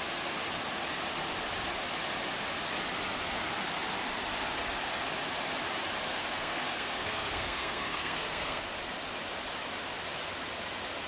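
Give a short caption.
Steady rush of a waterfall, about 50 feet high, pouring down a rock face into a pool.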